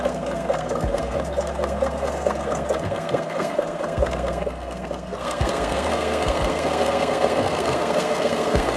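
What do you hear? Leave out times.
Bernina 770 QE computerised sewing machine stitching a zigzag through cotton, the needle running in a rapid, even patter.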